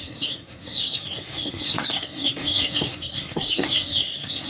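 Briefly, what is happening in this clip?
A brood of young chickens peeping.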